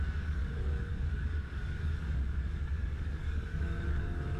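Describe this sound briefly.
Ferrari 458 Speciale's naturally aspirated V8 running under way.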